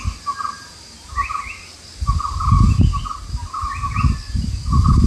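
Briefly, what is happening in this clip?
Birds calling outdoors.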